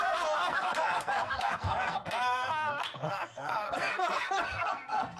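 A group of people laughing together, several voices at once.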